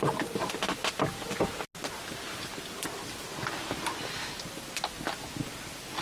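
A wooden spatula clacking and scraping against a metal wok as it stirs, a quick run of knocks; after a brief break, a wood fire crackling faintly with scattered ticks and pops.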